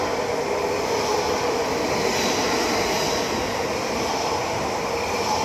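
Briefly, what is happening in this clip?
Three coupled VR Sm5 (Stadler FLIRT) electric multiple units running past close by.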